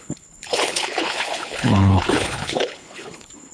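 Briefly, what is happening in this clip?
Hooked bass splashing and thrashing at the water's surface beside the boat as it is reeled in and landed.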